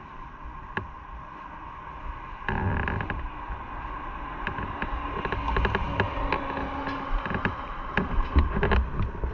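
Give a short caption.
Motorcycle running along the road, its engine a steady drone.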